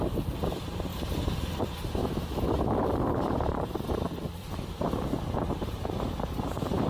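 Kubota DC-60 rice combine harvester's diesel engine running under load as it cuts ripe rice: a steady low rumble with irregular crackling over it. A louder rushing noise swells about two and a half seconds in and drops away about a second later.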